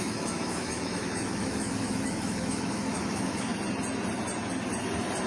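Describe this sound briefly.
Small single-cylinder petrol engine running steadily at speed, driving a stainless-steel soybean dehulling machine as it strips and splits the beans.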